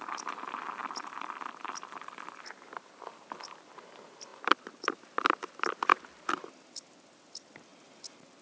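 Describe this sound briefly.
Canister-top backpacking gas stove on an isobutane canister: gas hissing on, two sharp clicks.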